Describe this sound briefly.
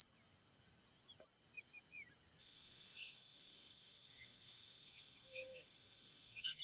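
Rufous treepie nestlings begging.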